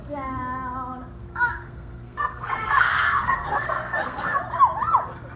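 Kids' and girls' voices shouting and squealing: one drawn-out held cry near the start, then a loud burst of many overlapping excited shrieks through the middle.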